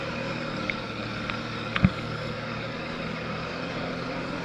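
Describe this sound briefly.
Jet ski engine running steadily under load, pumping water up the hose to a flyboard, over a steady rush of water.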